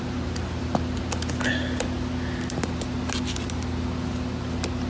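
A handful of light clicks and rustles as the shift boot is worked off a manual car's gear shifter, the sharpest about 2 s in, over a steady low hum.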